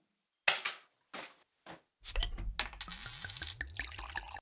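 A few short, sharp clicks and clinks of small objects being handled, then a couple of seconds of dense clattering with a deep rumble, ending in one sharp click.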